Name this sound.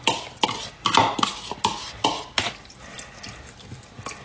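spoon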